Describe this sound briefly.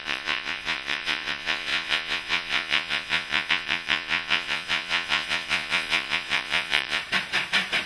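Steam locomotive 3801, a C38 class Pacific, working under steam with its exhaust beating in a steady rhythm, growing louder as it approaches.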